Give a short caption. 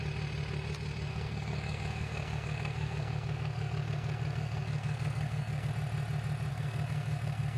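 Exhaust of a 2005 Dodge Ram 2500's 5.9-liter Cummins inline-six turbo diesel idling steadily, heard close to the open tailpipe of a stainless exhaust bypass setup.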